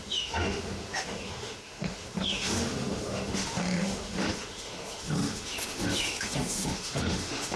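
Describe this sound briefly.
Pigs grunting in a pen: many short, uneven grunts one after another.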